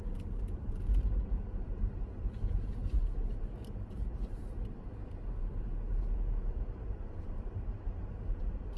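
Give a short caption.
A car driving, with a steady low rumble of road and engine noise that swells louder now and then, and a few faint ticks.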